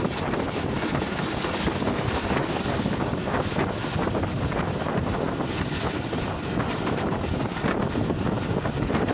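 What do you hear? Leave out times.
Wind buffeting the microphone held out of a moving passenger train, over the steady rumble and clatter of the coaches running on the track.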